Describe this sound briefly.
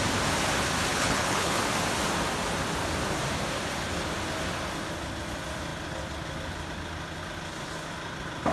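Aquarama Stargate S4 rollover car wash at work: rotating brushes scrubbing and water spraying over a car, with a low motor hum.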